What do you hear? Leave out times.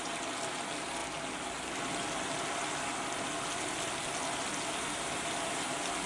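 Chicken pieces frying in a large iron wok (kadai), a steady sizzle.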